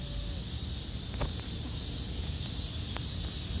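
Steady high-pitched drone of insects, with a low rumble on the microphone and two faint clicks about one and a half and three seconds in.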